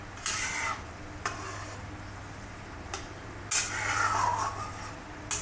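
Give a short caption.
Metal spatula clinking and scraping against a metal kadhai while stirring vermicelli cooking in water: a handful of separate sharp clinks and short scrapes.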